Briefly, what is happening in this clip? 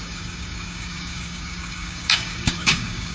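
Automated brake-disc machining cell: a steady machine hum with a thin high whine, broken at irregular intervals by sharp metallic clacks and clunks from its pneumatic slides and gauging station as they handle a large brake disc.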